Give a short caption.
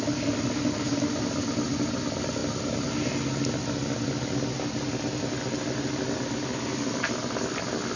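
Steady mechanical buzz of a Nano Bug robot insect's vibration motor running as it moves in a plastic roller-ball track.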